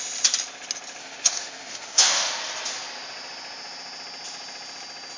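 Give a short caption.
Automatic cold-forging hydraulic press line running, with a steady hum and a high whine.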